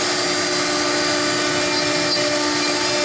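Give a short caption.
Holztek R1325-3BF three-spindle CNC nesting router running, with a steady spindle whine and the rush of its dust extraction as it machines a wood panel.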